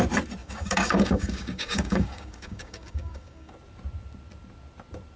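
A metal ruler being moved and set down on a wooden board by hand: a quick run of scrapes and light knocks over the first two seconds or so, then only faint handling ticks.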